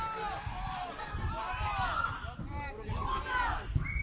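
Voices calling out during a football match, several overlapping shouts carrying across the pitch, over a low rumble of wind on the microphone.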